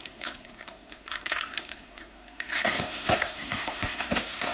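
A few faint clicks as an egg is pulled open over a stainless steel bowl, then, from about three seconds in, a plastic spatula stirring the egg into granulated sugar, with rapid gritty scraping and tapping against the metal bowl.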